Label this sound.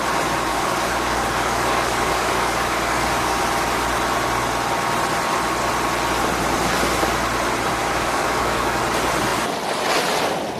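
boat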